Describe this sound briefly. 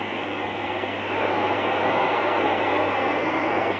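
Steam hissing steadily from a New South Wales 38 class 4-6-2 Pacific steam locomotive standing on a turntable.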